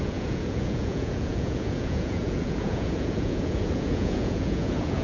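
Muddy floodwater from a river in spate pouring over a small concrete dam and rushing across flooded pavement: a steady, loud rush of water.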